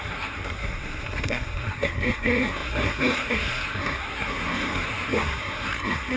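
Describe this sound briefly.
A motorboat running steadily on the water under a continuous rush of wind and water.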